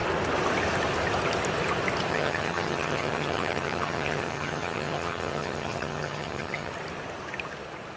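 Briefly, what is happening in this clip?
Steady rushing-water ambience, like a running stream.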